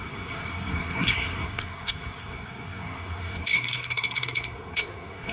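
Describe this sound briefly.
Ratchet wrench working the cylinder-head bolts of a Suzuki Cultus engine: scattered metal clicks and clinks.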